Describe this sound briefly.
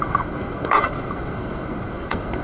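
Light metal clinks and taps as a lightweight backpacking cook pot's lid is set onto the pot over campfire coals and a stick works against it.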